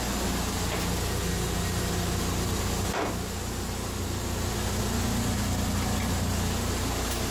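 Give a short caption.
Steady hum and rush of a Metro-North Comet II passenger coach, heard inside its small stainless-steel restroom.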